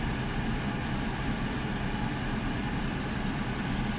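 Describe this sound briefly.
Car idling with the engine at rest speed, a steady low hum heard from inside the cabin, with a few faint clicks over it.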